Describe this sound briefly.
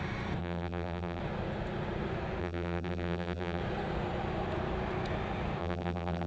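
Steady mechanical drone of an airfield flight line, aircraft and ground power equipment running.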